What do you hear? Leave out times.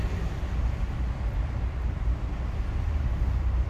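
Steady low rumble of a camper van's engine and tyres, heard from inside the cab while driving in city traffic.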